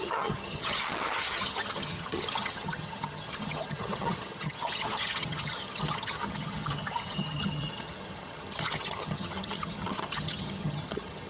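Water splashing in a shallow plastic wading pool as a toddler slides in, with the biggest splash about half a second in, then lighter sloshing and splashes as the child moves and stands in the water. A steady low hum runs underneath.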